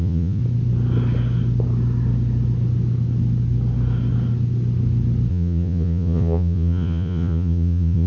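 Kitten purring steadily as it is petted, a continuous low pulsing rumble.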